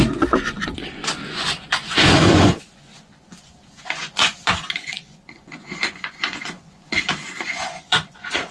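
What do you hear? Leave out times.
Workbench handling noises: scattered knocks, clicks and scrapes as a plastic tail light and a wooden panel are moved and fitted together.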